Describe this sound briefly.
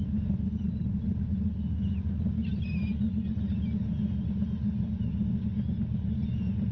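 A steady, loud low rumble throughout, with faint high calls of seagulls scattered over it.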